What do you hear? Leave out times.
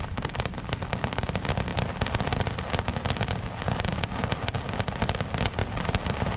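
Aerial fireworks bursting in a rapid, nearly continuous barrage, many booms and crackles overlapping.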